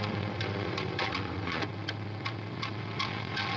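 A steady low hum with light ticks or clicks scattered irregularly through it, about three or four a second.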